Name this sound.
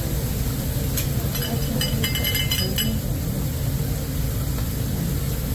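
griddle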